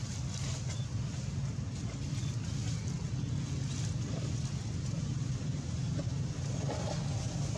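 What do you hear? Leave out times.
A steady low hum, like an engine running, with light crackles over it.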